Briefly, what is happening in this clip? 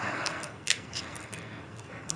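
Scissors snipping through a plastic-and-foil blister strip of tablets: several short, quiet snips with light rustling of the strip.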